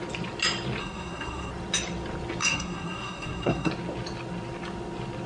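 A handful of sharp, separate clinks of spoons against small glass bowls and a glass dish during eating, about six taps spread irregularly a second or so apart, over a steady low hum.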